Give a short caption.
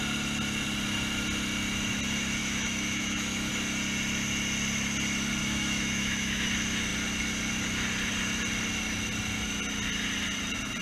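ATV engine running steadily under the rider's driving over a rough grass trail.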